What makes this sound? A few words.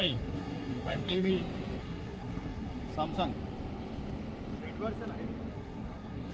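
speech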